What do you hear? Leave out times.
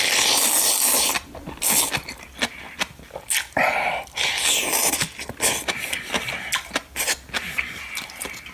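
A person eating spicy ramen noodles and bean sprouts close to the microphone.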